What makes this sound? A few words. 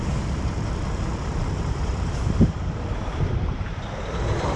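truck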